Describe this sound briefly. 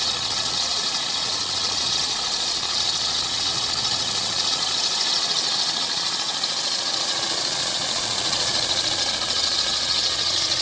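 Belarus 510 tractor's diesel engine running steadily under heavy load, driving a thresher, with a loud, steady rushing hiss from the threshing machine over the engine.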